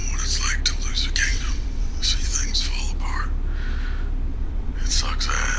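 Speech only: a man's voice, TV episode dialogue playing.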